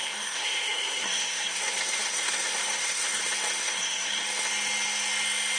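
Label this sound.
lathe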